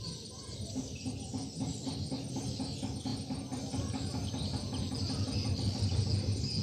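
Insects chirring steadily in the background, over a low rumble. A faint steady hum runs through the middle of it.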